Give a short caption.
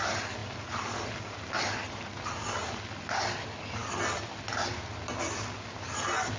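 A metal spoon scraping and stirring thick, sticky mawa in an iron kadhai, with a light sizzle of ghee underneath.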